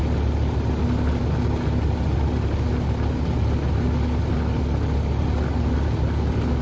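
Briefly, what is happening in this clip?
Residential R-22 air-conditioning condensing unit running: a steady electrical hum from the compressor under the rush of air from the condenser fan.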